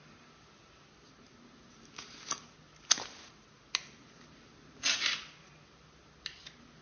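Small plastic cream jars handled with a few sharp clicks and taps, the loudest about three seconds in. About five seconds in comes a short scraping sound as a spoon scoops into the white cream in one jar.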